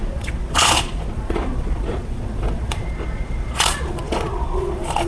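Crisp white kerupuk cracker bitten and crunched: two loud sharp crunches, about half a second in and again about three and a half seconds in, with softer crunches of chewing between.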